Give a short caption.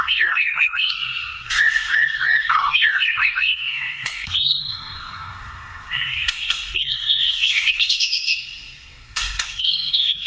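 White-rumped shama (murai batu) singing.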